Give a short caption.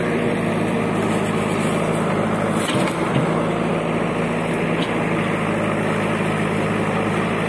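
A JCB backhoe loader's diesel engine runs steadily while its backhoe arm uproots a palm tree.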